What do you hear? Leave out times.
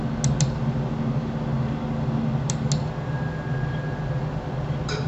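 Sharp clicks from a computer mouse and keyboard, about a dozen in all, mostly in quick pairs, spread through a quiet stretch over a low steady hum.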